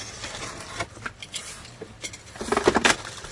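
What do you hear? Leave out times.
Scratchy rustling and scattered light clicks of a cardboard box and its contents being handled.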